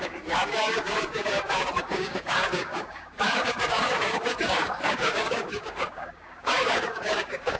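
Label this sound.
voice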